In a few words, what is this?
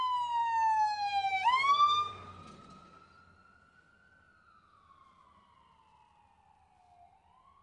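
siren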